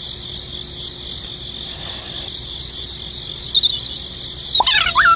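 Crickets chirping in a steady, continuous high trill. About four and a half seconds in, high squeaky gliding chirps break in over it.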